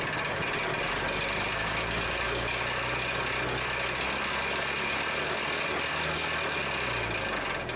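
Farm machinery running: a dense, steady mechanical clatter and rattle with a low hum underneath that falls in pitch and fades near the end.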